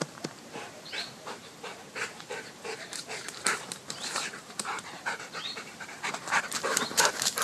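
A dog panting as it trots along a dirt trail, with footsteps on gravelly ground. The panting grows louder near the end as the dog comes close.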